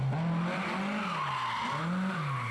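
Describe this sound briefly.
Rally car engines revving hard through corners, pitch climbing and dropping again and again with gear changes and throttle lifts, over the noise of tyres on a loose, muddy surface.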